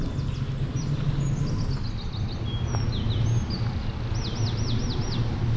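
Small songbirds singing high-pitched phrases of short descending notes, with a quick trill about halfway and a run of about five looping slurred notes near the end, over a steady low rumble.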